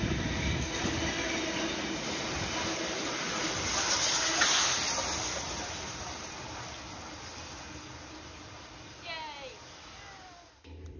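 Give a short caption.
Heritage passenger train running through the station behind a 422 class diesel-electric locomotive.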